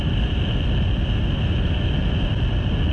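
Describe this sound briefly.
Steady rush of wind and engine and road noise from a motorcycle cruising at a constant speed of about 56 mph, heavy at the low end with a steady higher hiss above it.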